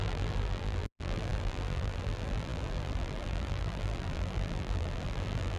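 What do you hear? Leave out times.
Athirappilly Falls in heavy flow: a loud, steady rush of falling water with a heavy low rumble.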